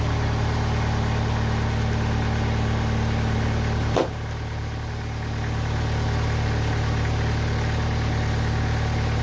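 TimberKing 2020 portable sawmill's engine running steadily. A single sharp knock comes about four seconds in, after which the engine sound dips and then climbs back.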